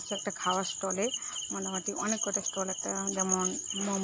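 A person's voice with several long held notes over a steady, high chirping trill like crickets.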